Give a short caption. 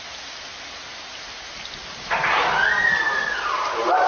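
Steady rain slowly fading in, with faint pattering ticks.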